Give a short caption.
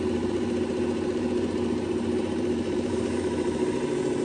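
Work Sharp electric belt sharpener running steadily, its abrasive belt grinding the bevel of a steel paper-cutter blade held to it at a matching angle.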